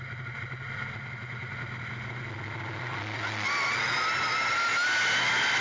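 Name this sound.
tractor engine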